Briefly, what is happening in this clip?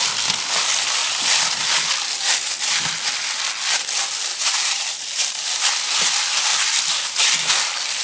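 Food frying in hot oil, a steady loud sizzle full of fine crackles.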